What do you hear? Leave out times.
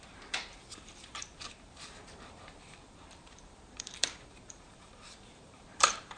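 Scattered metal clicks and clinks as an e-bike's handlebar stem faceplate, its clamp bolts and the handlebar are handled and fitted into the stem clamp.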